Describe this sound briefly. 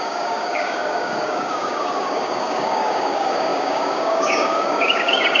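Outdoor ambience of a steady high-pitched insect drone with scattered short bird chirps.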